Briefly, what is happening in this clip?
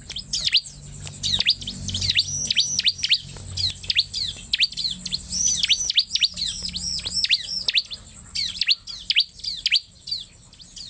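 Bar-winged prinia (ciblek) calling: a rapid, irregular stream of sharp, high chirps, many sweeping downward, coming in runs that speed up and slow down.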